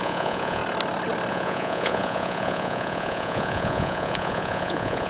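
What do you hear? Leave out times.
Outboard boat motor running steadily at low speed: an even hum.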